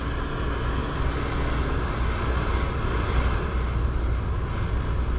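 Heat gun running with a steady hiss and low hum, heating the end of a heat-shrink solder butt connector to shrink it onto the wire.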